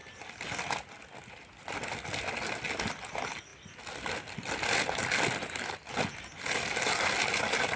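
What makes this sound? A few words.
plastic bag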